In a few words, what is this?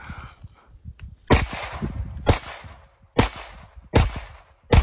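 pistol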